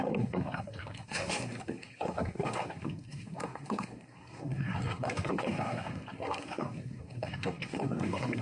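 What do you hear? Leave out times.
Irregular knocks and bumps on a small fishing boat as gear and line are handled, over a low rumbling noise.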